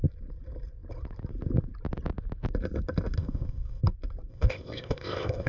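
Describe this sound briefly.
River water sloshing and gurgling with scraping and a run of sharp clicks and knocks, as a person wades and drags a fishing magnet along the riverbed.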